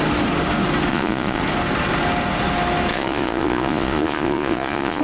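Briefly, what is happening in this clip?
Volvo mini excavator working under load: the diesel engine and hydraulics run steadily with a held whine, while the bucket digs and crunches through soil and concrete rubble.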